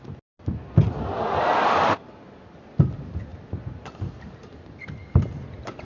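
Badminton rally: sharp racket hits on the shuttlecock and shoe thuds on the court. Arena crowd noise swells for about a second early on and then cuts off suddenly.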